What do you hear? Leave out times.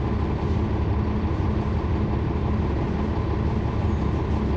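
Cummins ISL9 inline-six diesel engine of a NABI 40-foot transit bus running steadily, with a few faint clicks.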